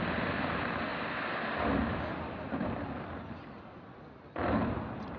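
Large fireworks display: a continuous dense barrage of shells bursting, with a loud bang about one and a half seconds in and another sudden loud burst near the end.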